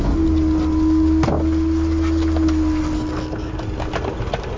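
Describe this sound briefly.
Front-load garbage truck running, its engine holding a steady pitch, with frequent metallic clanks and rattles over a heavy low rumble.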